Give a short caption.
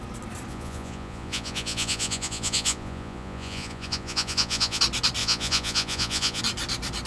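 A small plastic model-kit part being sanded by hand with a sanding stick: bouts of quick back-and-forth rasping strokes.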